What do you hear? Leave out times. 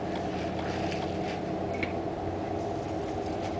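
A steady mechanical hum, with a few light clicks and taps as the steel steering shaft and steering gear are handled.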